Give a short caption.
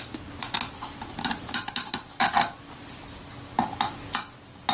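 A small pointed metal tool scraping and picking at green corrosion on the aluminium back of a Kodak Retina IIa camera: irregular sharp clicks and ticks.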